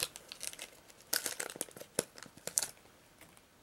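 Foil booster pack wrapper crinkling and tearing as a trading-card pack is opened, in quick crackly bursts that stop about three seconds in.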